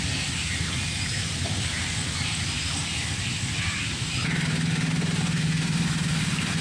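Low rumbling outdoor background with faint bird chirps. A little past halfway a louder, steady low hum comes in and continues.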